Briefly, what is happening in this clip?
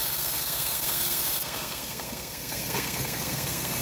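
Homemade bandsaw mill running steadily, its drive humming while the blade saws lengthwise through a teak slab.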